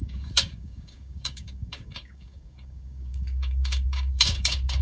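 Light metal clicks and taps of IGT connector hooks being fitted to a lightweight aluminium camp table and hooked onto a steel mesh fire pit table, coming faster about three seconds in, over a low rumble that gets louder in the second half.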